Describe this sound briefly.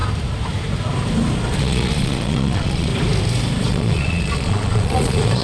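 Busy market-street ambience: car and motorcycle engines running in slow, crowded traffic, with scattered voices of people around.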